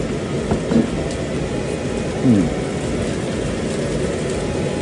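Ventilation fan running with a steady, loud whooshing rumble that covers everything else. A couple of brief murmured voice sounds come through about a second in and again near the middle.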